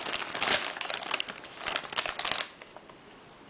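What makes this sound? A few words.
plastic bag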